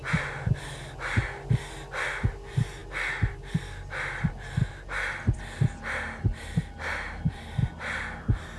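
Rhythmic heavy breathing, about one breath a second, with low heartbeat-like thumps over a steady low hum.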